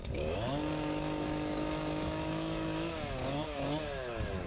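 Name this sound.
chainsaw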